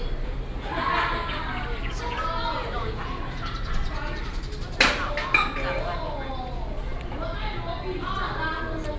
Paiwan tribe, traffic sound, Birds sound